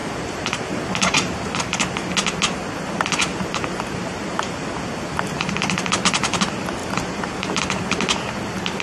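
Light, sharp clicks and taps coming in irregular quick clusters, several a second.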